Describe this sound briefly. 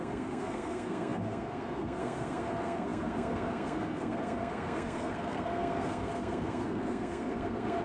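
Yokohama Municipal Subway 3000A train heard from inside the car, running at speed through the tunnel: a steady rumble of wheels on rail with scattered clicks and a thin whine from its Mitsubishi GTO-VVVF traction inverter.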